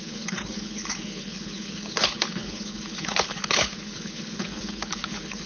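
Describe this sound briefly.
Military rifles being handled: a scatter of small clicks and rattles.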